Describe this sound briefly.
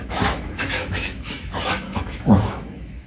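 A dog rolling about on a shaggy blanket, rustling and snuffling in short irregular bursts.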